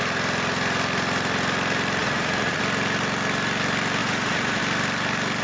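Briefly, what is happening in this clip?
Harley-Davidson WLC's 45-cubic-inch flathead V-twin exhaust at a steady cruise on the road.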